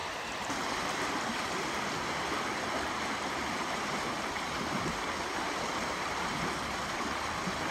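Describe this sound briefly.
Steady rush of the Lower Deschutes River flowing past, an even wash of moving water.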